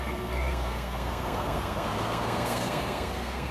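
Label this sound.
vehicle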